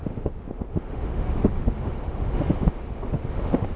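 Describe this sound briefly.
A vehicle driving along an unpaved road: a low rumble with wind buffeting the microphone, and many small irregular pops and knocks from the tyres on the loose surface.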